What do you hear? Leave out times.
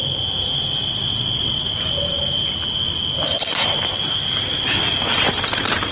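Footsteps crunching over rubble and brushing through dry weeds.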